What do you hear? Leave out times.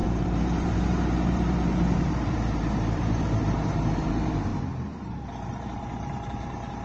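Agrico 4+400 articulated four-wheel-drive tractor's diesel engine running steadily as it pulls a tined cultivator through the soil.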